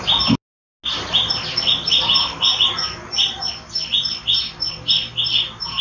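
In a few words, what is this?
bird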